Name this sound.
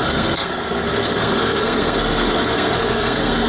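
incline railway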